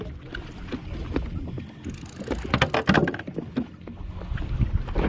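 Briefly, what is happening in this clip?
Sea water slapping and splashing against a drifting jet ski's hull in a run of irregular knocks.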